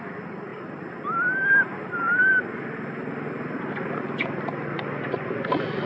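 Baby long-tailed macaque crying: two short, high, arching whimpers in quick succession about one and a half seconds in, over a steady outdoor background hiss.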